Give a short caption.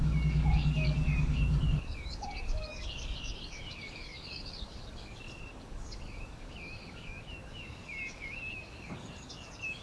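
Songbirds singing, with many quick high chirps and warbles overlapping.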